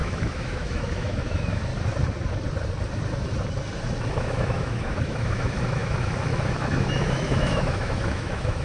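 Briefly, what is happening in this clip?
A vehicle's engine runs steadily as it is driven along, with wind noise on the microphone.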